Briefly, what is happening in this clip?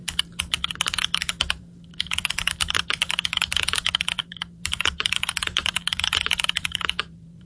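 Steady, fast typing on a mechanical keyboard fitted with Cherry MX Black Clear-top (Nixie) linear switches: a rapid stream of keystrokes bottoming out, in runs broken several times by short pauses.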